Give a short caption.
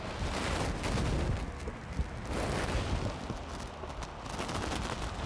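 A strap round a polystyrene beehive being unbuckled and pulled free, with a series of sharp clicks, knocks and scrapes.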